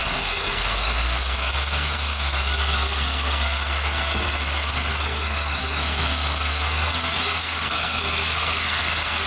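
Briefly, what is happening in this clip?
Electric angle grinder running steadily with a sanding disc pressed against a knife handle, shaping and smoothing it; a continuous hissing grind.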